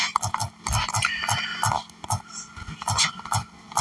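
Fingers tapping out a search on a smartphone's on-screen keyboard: a quick, irregular run of faint taps, several a second.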